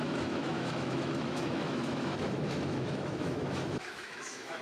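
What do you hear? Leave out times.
San Francisco cable car running along its track: a loud, steady rumble from the moving car and its grip on the cable.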